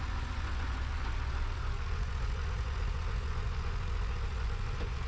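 Old farm tractor's engine running steadily at an even, low drone.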